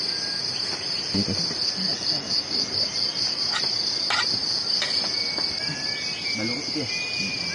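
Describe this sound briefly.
Steady high-pitched insect trilling, a fast even pulsing that does not break.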